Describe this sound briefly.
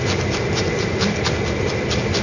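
Felting needle jabbing repeatedly into wool over a burlap-covered felting pad.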